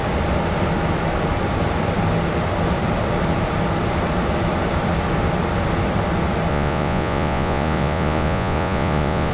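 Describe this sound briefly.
Steady cockpit noise of a jet in cruise flight: a constant rush of airflow with a low hum and a faint high steady whine.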